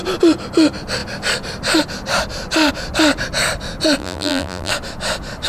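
A man's short gasping, whimpering cries of pain, about two a second, each one falling in pitch, with breathy panting between them.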